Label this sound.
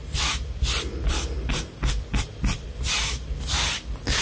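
fabric rubbing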